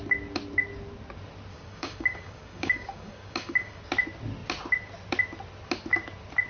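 The control-panel buttons of an iRobot Roomba 805 robot vacuum being pressed one after another while its cleaning schedule is set. Each press is a small click followed by a short, high beep from the robot, about a dozen presses in all, many in quick pairs about half a second apart.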